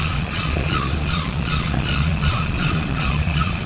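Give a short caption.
Ryobi Ultrapower 1000 spinning reel being cranked to retrieve a lure.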